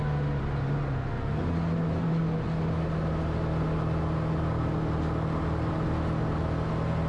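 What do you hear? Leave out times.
Ford Escort XR3 race car's CVH four-cylinder engine running hard at high revs, heard from inside the cabin.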